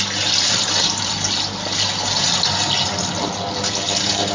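Water poured in a steady stream from a plastic bowl into a large stainless-steel pot, filling it with cooking water.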